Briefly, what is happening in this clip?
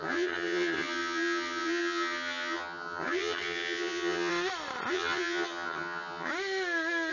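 Petrol chainsaw idling, with about seven short bursts of full throttle as it cuts into tree-stump roots, each rev jumping up in pitch and dropping back to idle. It is a rented saw whose chain the user finds cuts very poorly, charring the cut and throwing sparks.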